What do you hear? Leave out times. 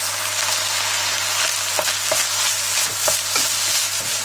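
Fried rice sizzling in a hot frying pan as soy sauce is poured in.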